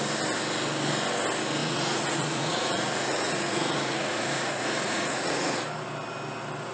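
Electric bench buffer running steadily, its spinning cloth buffing wheels hissing as a briar pipe is worked against them, over a low motor hum. The hiss drops off about six seconds in.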